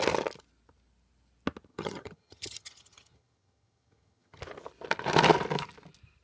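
Small hard-plastic toy figures clattering and rattling as a hand rummages through them in a plastic storage tub, in three spells, the longest and loudest near the end.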